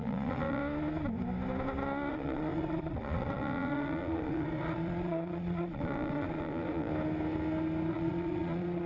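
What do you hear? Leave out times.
Suzuki Hayabusa inline-four at full throttle on a top-speed run: the engine note climbs and drops at each upshift, about five shifts, each gear pulling longer.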